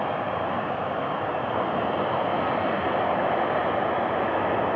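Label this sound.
jet airliner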